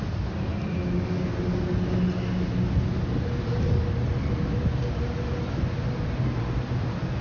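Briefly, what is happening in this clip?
Steady outdoor background noise with a low, engine-like hum that comes and goes, typical of traffic.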